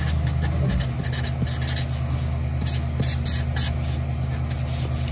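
Sharpie permanent marker writing and drawing on paper: a run of short, faint scratchy strokes, over a low steady hum.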